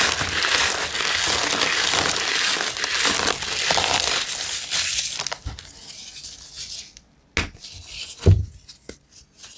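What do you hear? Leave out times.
Blocks of gym chalk, fresh white and dyed, crushed and crumbled between bare fingers: crisp crackling crunches and dry powdery crumbling. Several crushes come with short pauses.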